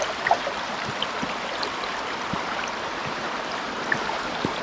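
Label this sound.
stream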